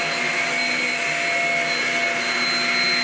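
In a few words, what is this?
vacuum cleaner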